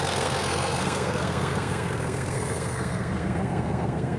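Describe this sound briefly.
English Electric Class 37 diesel locomotive's V12 engine working as it approaches and passes at the head of a passenger train, its note gliding as it goes by. After the locomotive passes, the engine fades and the clickety-clack of coach wheels over rail joints continues as the coaches roll past.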